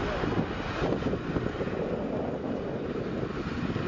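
Lackawanna passenger coaches rolling slowly past on the rails as the train backs up, a steady rumble of wheels and running gear, with wind buffeting the microphone.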